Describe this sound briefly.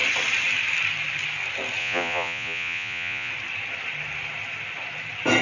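Onion-tomato masala with chilli powder and turmeric sizzling in a frying pan after hot water has been poured in, a steady hiss that slowly dies down.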